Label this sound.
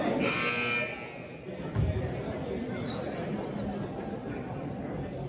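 buzzer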